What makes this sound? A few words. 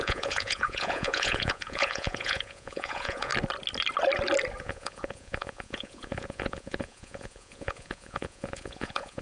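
water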